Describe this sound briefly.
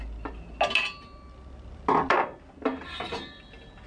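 Metal clicks and clinks of a T-handle hex key turning the screw of an automatic fastening set inside an aluminium extrusion profile: quick runs of small ringing taps as the key works the fastener.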